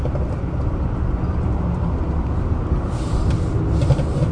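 Steady low mechanical hum, with faint scrapes and clicks about three seconds in as hands work bolts into the transmission oil pan.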